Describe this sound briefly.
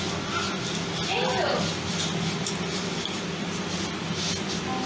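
Wooden rolling pin rolling out a stuffed paratha on a round stone board: soft rubbing over a steady low hum.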